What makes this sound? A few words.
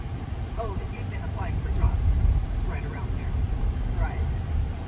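car interior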